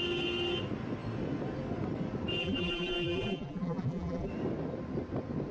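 Two car-horn blasts, each about a second long and a few seconds apart, over the steady noise of street traffic.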